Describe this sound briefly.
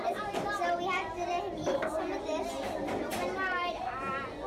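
Young children's voices chattering and vocalising in play, with no clear words.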